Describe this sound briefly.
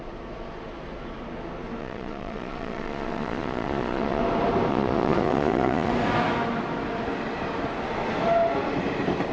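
Train running on rails.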